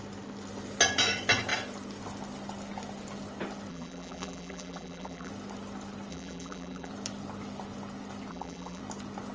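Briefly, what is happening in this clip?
Pişi dough frying in hot oil in an enamel pot: a steady sizzle with fine crackling.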